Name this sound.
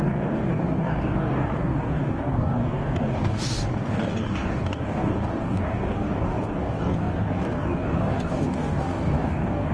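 jet engine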